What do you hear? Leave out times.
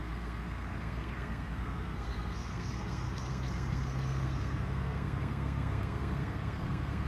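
Wild birds chirping and calling.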